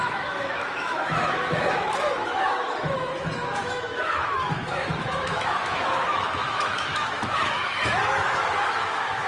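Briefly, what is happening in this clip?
Live game sound from an indoor basketball gym: a ball bouncing on the hardwood court under a dense din of crowd voices.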